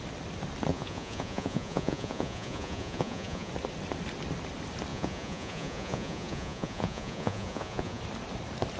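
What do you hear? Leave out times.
Mountain stream cascading over rocks: a steady rush of water with many small, quick splashes.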